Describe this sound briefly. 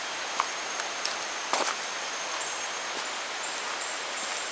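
Footsteps crunching now and then on a leaf-littered forest trail, over a steady hiss of forest ambience.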